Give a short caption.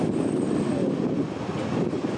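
Hong Kong double-decker tram running along its street rails, a steady rumble and rattle heard from the top deck.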